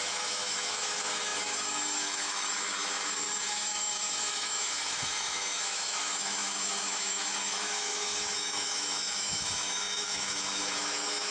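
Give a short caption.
Align T-Rex 450 electric RC helicopter spooling up and hovering.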